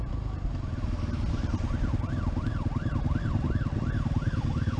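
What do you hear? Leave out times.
Police car siren sounding in a fast up-and-down warble, heard over a heavy low rumble of engine and wind.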